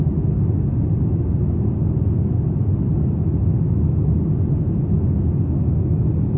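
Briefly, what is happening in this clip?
Steady, loud, low-pitched cabin noise inside a Boeing 787 Dreamliner, the sound of its two GEnx-1B engines and the airflow as heard from a rear window seat.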